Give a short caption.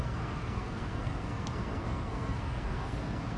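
Steady low outdoor background rumble with no distinct events, of the kind made by distant road traffic or wind on the microphone.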